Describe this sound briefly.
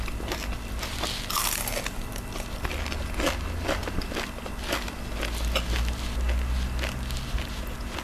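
Close-up chewing of a mouthful of food: crunching and biting with many small, irregular mouth clicks.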